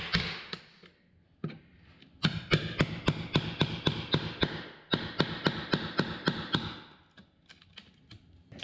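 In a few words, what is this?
screwdriver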